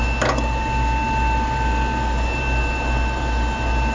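Steady low hum of running machinery with several constant high-pitched whines over it. A short clatter of tools and wires being handled comes about half a second in.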